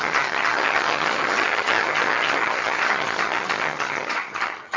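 Audience applauding, a dense crowd of hand claps that starts strongly and tapers off near the end.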